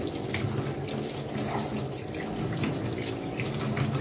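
Tap water running over a metal pan and splashing into a stainless-steel sink as the cleaning paste is rinsed off, with small splashes and clinks throughout.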